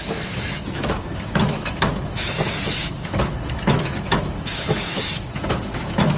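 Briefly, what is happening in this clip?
Wire stripping and twisting machine cycling.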